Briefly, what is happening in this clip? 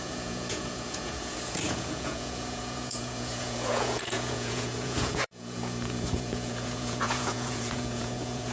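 Electric motor of a Pfaff 463 industrial sewing machine humming steadily while the needle is stopped, with a few soft rustles and clicks as fabric is handled.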